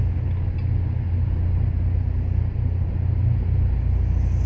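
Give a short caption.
Friodur 6/8-inch straight razor scraping through lather and stubble in short, irregular strokes on the first pass, faint over a steady low rumble.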